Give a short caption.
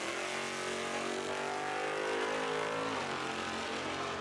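Drag race launch.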